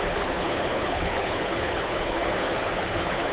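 Steady background noise: an even hiss with no distinct events.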